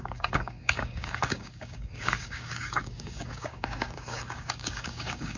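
Paper pages of a hardcover book being handled and flipped: a string of quick, irregular paper rustles and flaps.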